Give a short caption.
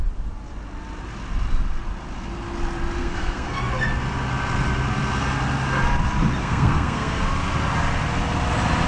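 New Holland T7 tractor's diesel engine running as it tows a Bailey grain trailer past.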